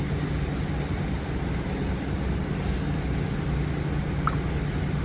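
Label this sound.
rumble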